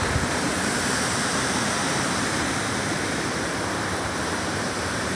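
Waterfall's water rushing steadily over rock.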